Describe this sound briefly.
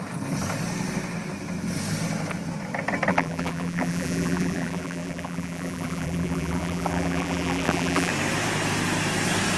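Volkswagen T3 Syncro four-wheel-drive van's engine running at low revs as it crawls over deep ruts, with scattered knocks and clicks along the way.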